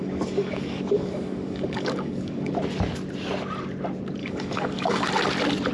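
Conventional level-wind fishing reel being cranked to reel in a striped bass, with clicks and taps from the reel and rod over a steady low hum from the boat. A louder rush of noise comes in about five seconds in.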